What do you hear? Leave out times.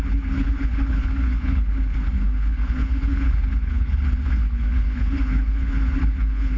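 Skoda Forman car driving at a steady pace: a continuous engine drone that wavers slightly in pitch, over a heavy low rumble of road and wind noise.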